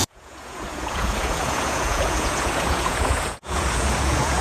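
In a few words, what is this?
river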